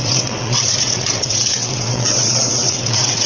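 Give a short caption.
Aluminium foil crinkling and rustling as it is peeled back off a baking tray, over a steady low hum.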